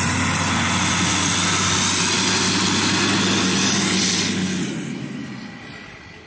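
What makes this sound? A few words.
motor grader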